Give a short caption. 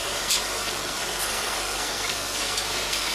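Slotted steel shelving uprights and beams being handled and set together: scattered short metal clanks and knocks, with a quick run of them late on, over a steady background noise.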